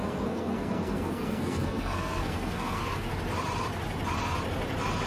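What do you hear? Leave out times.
Steady street traffic rumble.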